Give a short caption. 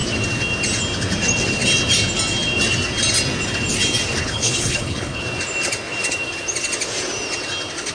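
Ruby-throated hummingbirds chipping and chittering while they chase around nectar feeders, with short, high calls scattered throughout.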